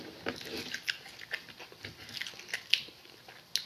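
Eating pancakes at a table: a knife and fork clicking and scraping on a plate, with chewing. The clicks are irregular and quiet, with a couple of sharper ones about three seconds in and shortly before the end.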